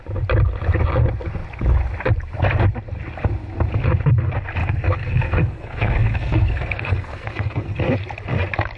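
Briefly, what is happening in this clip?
Water splashing and slapping close to a surfboard as the surfer paddles out through whitewash, with irregular low buffeting of water and wind on the board-mounted camera's microphone.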